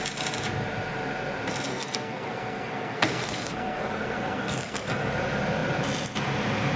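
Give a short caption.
Stick arc welding on a scooter's steel front-mudguard bracket.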